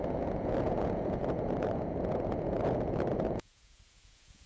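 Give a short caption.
Heavy wind rushing over the microphone of a Kawasaki Ninja 650R at riding speed, drowning out the engine.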